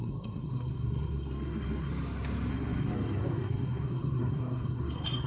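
A vehicle's engine running steadily, heard from inside the cabin as a low hum.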